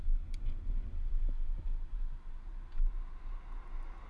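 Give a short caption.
Jupiter Atlas HD mountain bike rattling and clattering as it rolls over paving stones, over a steady low rumble of wind and rolling.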